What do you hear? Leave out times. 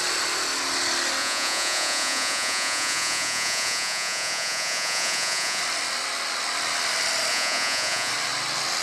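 Electric angle grinder with a sanding disc running steadily against wooden boat planks, sanding the boards.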